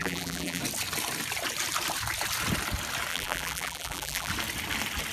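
Water running from a garden hose and splashing into a tub of water below, a steady trickle with fine splashes while a camel drinks from the hose end.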